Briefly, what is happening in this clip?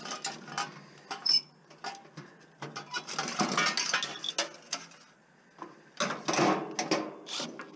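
Stainless steel barbecue being taken apart for scrap.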